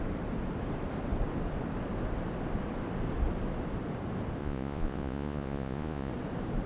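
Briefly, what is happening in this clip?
Steady rush of ocean surf and wind, with low wind rumbles on the microphone now and then.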